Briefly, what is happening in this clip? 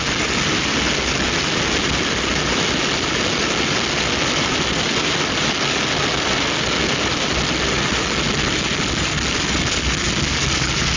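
Heavy wind and road noise on an outside-mounted camera at track speed, with the BMW 1M's twin-turbo straight-six running underneath.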